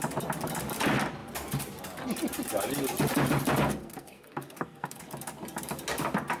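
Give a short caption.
Foosball table in play: rapid, irregular clacking of the ball, the plastic players and the rods.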